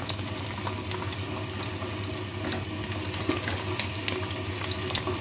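Raw sausages frying in hot oil in a non-stick pan: a steady sizzle with frequent small crackles and pops.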